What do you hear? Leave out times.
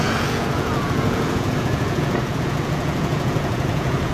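Street traffic heard from a moving motorcycle: a steady low engine hum with road and wind noise.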